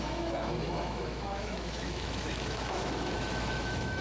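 Steady hum and rushing noise of brewhouse equipment running, with a low drone underneath and faint voices in the background; a thin steady whine comes in near the end.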